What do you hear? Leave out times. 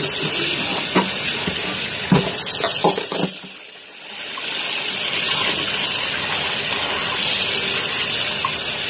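Scattered knocks and taps as raw chicken is handled on a plastic cutting board.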